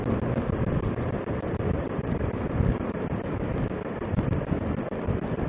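Steady background noise, a low rumble with hiss, picked up by a phone's microphone, with no distinct events.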